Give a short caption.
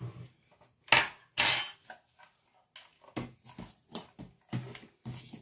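Metal beaters of a switched-off electric hand mixer knocking and clinking against a stainless steel mixing bowl as the mixer is handled.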